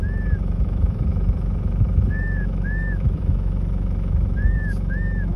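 Vehicle driving slowly on a dirt road: a steady low rumble of engine and tyres. A short high two-note chirp comes three times, about two and a half seconds apart.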